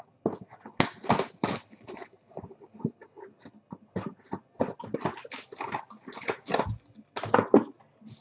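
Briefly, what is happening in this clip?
Cardboard trading-card boxes being handled and opened while foil-wrapped card packs are pulled out and crinkle: an irregular run of rustles, scrapes and crinkles.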